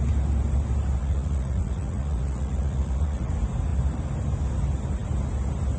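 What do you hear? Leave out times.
Steady outdoor background noise: an even low rumble with a thin high hiss above it, unchanging throughout.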